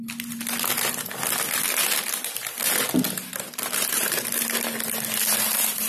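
Paper fast-food bag crinkling and rustling in a dense run of small crackles as it is opened and handled, louder around one, two and three seconds in.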